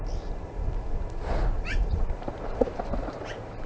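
Outdoor ambience with a steady low rumble, and a few short, high, falling animal chirps about one and a half to two seconds in. Fainter calls follow between about two and a half and three and a half seconds.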